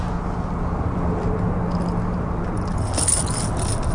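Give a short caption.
Clicks, scrapes and rattles of pliers and a rattling crankbait (Rat-L-Trap) lure being worked out of a white bass's mouth.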